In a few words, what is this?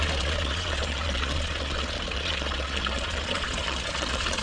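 fountain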